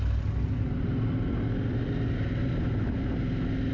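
KTM 890 Adventure R's parallel-twin engine running steadily as the motorcycle pulls away and rides slowly along a street.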